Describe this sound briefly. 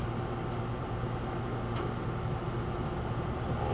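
Steady low machinery hum.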